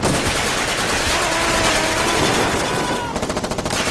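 Heavy small-arms gunfire from a WW2 firefight: overlapping rifle shots and machine-gun bursts, with a fast, even burst of automatic fire near the end.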